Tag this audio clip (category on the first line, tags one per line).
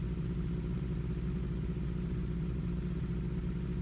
Sound effects > Other mechanisms, engines, machines
Supersport
Ducati
Motorcycle